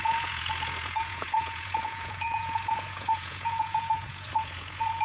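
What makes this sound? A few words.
cowbell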